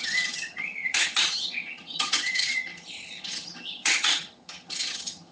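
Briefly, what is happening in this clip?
Hand ratchet wrench working bolts in repeated short strokes.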